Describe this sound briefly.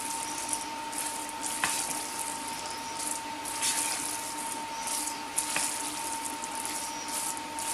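Thick, creamy risotto being stirred with a narrow spatula in a plastic Tupperware Micro Minute pressure-cooker pot: soft wet squishing.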